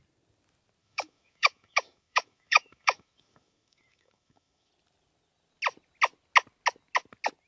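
Two series of about six short, sharp turkey yelps, blown on a mouth-held turkey call to draw in a wild turkey. The second series, near the end, comes a little faster than the first.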